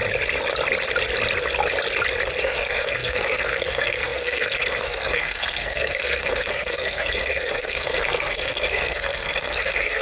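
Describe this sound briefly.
Shallow mountain stream flowing over stones, a steady splashing burble of running water.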